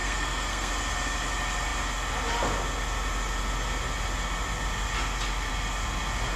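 Heavy machinery running steadily with a continuous low rumble and hum, with no distinct knocks or impacts.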